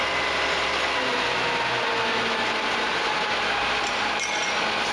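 An engine runs loudly and steadily, its pitch drifting slowly, with a short click about four seconds in.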